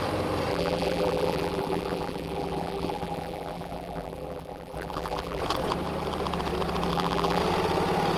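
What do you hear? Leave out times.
Engine of the vehicle carrying the camera running while driving, its pitch rising and falling repeatedly with acceleration and gear changes.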